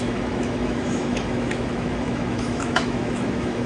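Eating spaghetti: soft wet chewing and a handful of light clicks of a fork or spoon against the bowl, over a steady low hum.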